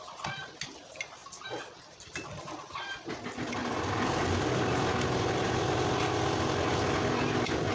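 Short scratchy ticks of a cutter knife carving a bamboo bird-cage hoop. About three and a half seconds in, a small engine's steady running comes up and stays, louder than the knife, with one sharp click near the end.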